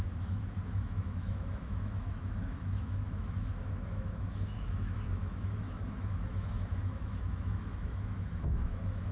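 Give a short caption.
Steady low rumble of outdoor background noise.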